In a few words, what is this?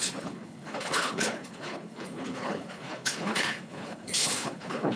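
windmill machinery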